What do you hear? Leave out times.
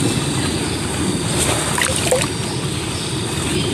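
Water splashing as a hooked baung catfish thrashes at the surface and is scooped up in a landing net.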